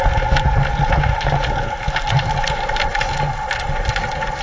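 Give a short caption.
Muffled underwater sound through a camera housing: a constant low rumble of moving water with faint scattered clicks, under a steady droning hum.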